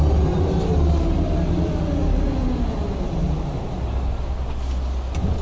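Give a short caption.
Electric tram braking.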